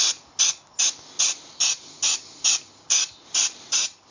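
Aerosol can of satin black spray paint sprayed in short, even bursts, about two or three a second, each a brief hiss.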